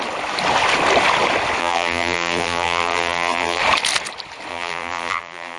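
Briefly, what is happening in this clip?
Water rushing and splashing against a kayak's hull as it runs downwind through wind-driven chop at about 7 km/h, heard from right at the waterline.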